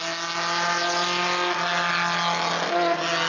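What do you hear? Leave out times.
Racing car engines at high revs passing the track edge. Their pitch rises and falls with gear changes.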